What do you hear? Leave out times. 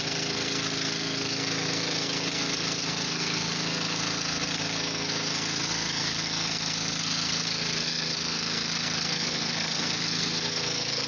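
Pressure washer running steadily, with its spinning surface cleaner attachment spraying water onto concrete. A steady motor drone lies under a loud, high water-spray hiss.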